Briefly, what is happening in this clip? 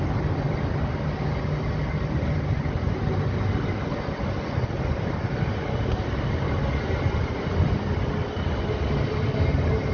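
Trains running past on the line, a steady rumble with a low hum.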